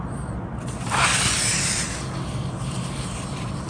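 A paper instruction booklet's page being turned: one papery swish lasting about a second, starting about a second in, over a low steady hum.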